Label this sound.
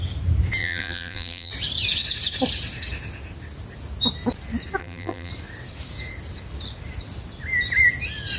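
chicken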